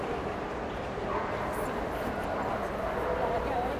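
Steady hubbub of a large indoor show hall, with faint distant voices and dogs.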